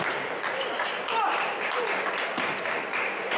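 Table tennis ball hit back and forth by rackets and bouncing on the table during a rally: a string of sharp, irregular clicks, a few each second.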